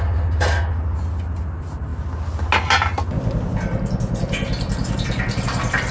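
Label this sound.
pouring liquid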